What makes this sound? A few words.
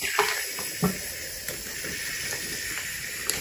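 toy train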